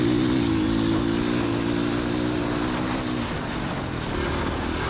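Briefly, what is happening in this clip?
Dirt bike engine under way on a rough trail, its pitch repeatedly climbing and dropping as the throttle is worked.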